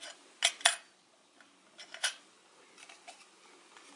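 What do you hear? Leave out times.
Separate sharp clicks and light taps as the small magnetic whisk of a Nespresso Aeroccino 3 milk frother is handled inside its jug, lifted and snapped back onto the magnetic spindle.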